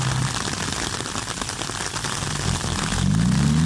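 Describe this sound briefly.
Dump truck's diesel engine idling.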